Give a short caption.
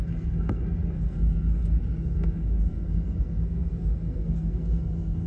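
Cabin noise of an Airbus A320 taxiing: a steady low rumble and hum from the engines and rolling airframe.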